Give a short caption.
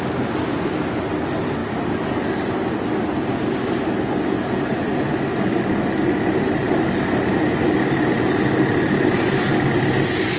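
Alsthom diesel-electric locomotive running as it rolls into the station at the head of a passenger train, growing slowly louder as it comes closer.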